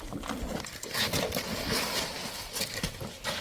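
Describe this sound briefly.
Stones and rubble knocking as they are tossed into a metal wheelbarrow, several sharp knocks.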